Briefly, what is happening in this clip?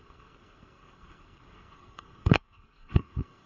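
Steady wash of surf and wind noise.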